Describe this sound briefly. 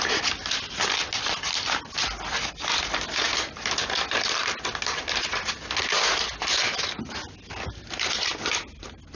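Paper rustling and a pen scratching on a small notepad as a note is written out and a sheet handled, in irregular scratchy bursts.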